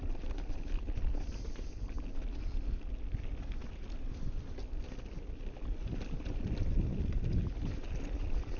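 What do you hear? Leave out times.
Wind buffeting the microphone with a steady low rumble while a bicycle is ridden, with scattered small knocks and rattles throughout.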